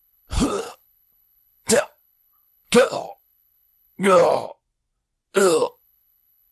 Grunts Various Male
Various male grunts, such as being hit, dying, getting hurt.
combat, hurt